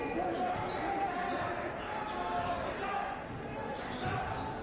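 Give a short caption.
Basketball being dribbled on a hardwood gym floor during live play, with players' and spectators' voices echoing in the large hall.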